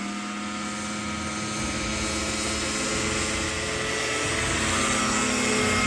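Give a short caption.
Homemade single-engine propeller light aircraft's engine being throttled up for the takeoff run.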